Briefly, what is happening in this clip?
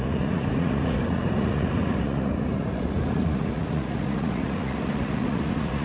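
Liebherr hydraulic mining excavator running steadily as its bucket digs into the face, a constant deep engine and hydraulic hum.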